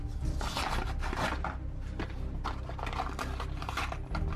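Plastic blister packaging and card backing of a Hot Wheels diecast car being torn open by hand: an irregular run of crinkling, crackling rustles and rips.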